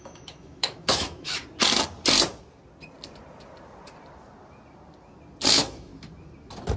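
Short rattling, clattering bursts from screwing down used tin roof panels: about a second in, twice around two seconds, again near six seconds, and a few sharp clicks near the end.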